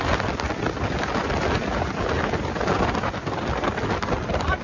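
Twin-turbo longtail riverboat engine running hard at speed, heard from aboard, with heavy wind buffeting on the microphone.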